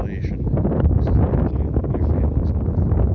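Wind buffeting the camera's microphone: a loud, steady low rumble that swells up right at the start.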